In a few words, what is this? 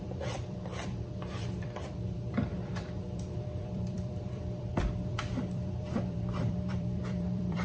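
scraping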